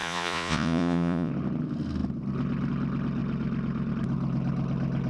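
A vehicle engine cranks with a rush of noise and catches about half a second in, then runs steadily at a fast idle.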